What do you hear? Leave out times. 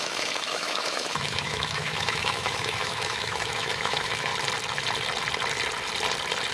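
Thin stream of water pouring from a bamboo spout and splashing onto wet rocks, a steady trickling and splashing.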